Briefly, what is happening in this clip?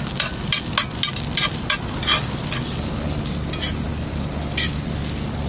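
Metal spatula scraping and knocking against a cast iron pan as fried rice is turned over a campfire.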